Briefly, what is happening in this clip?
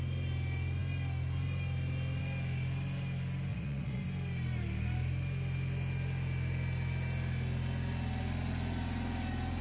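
Small tractor-loader-backhoe's engine running steadily.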